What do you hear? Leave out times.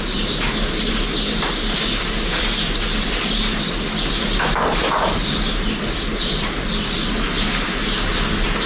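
Birds chirping outside, a continuous chorus of many small high chirps.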